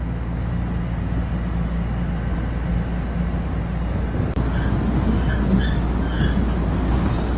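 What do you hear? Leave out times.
A metro train pulls into the station and rushes past close by, its rumble and wheel noise growing louder as the cars go past.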